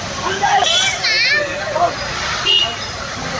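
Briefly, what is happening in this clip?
Street traffic with vehicle engines running in a steady low rumble, under the voices of a crowd of people talking and calling out.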